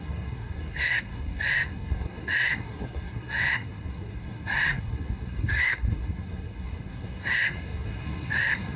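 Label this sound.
magpie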